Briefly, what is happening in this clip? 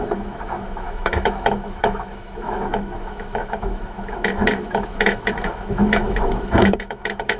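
A 49er skiff sailing at speed: dense, irregular clicking and rattling from its hull and fittings, over a steady rush of water and wind.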